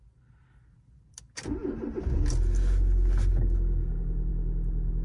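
A car engine, converted to run on LPG, being started: a click about a second in, a short crank, and it catches, running a little higher at first and settling to a steady idle from about three and a half seconds in.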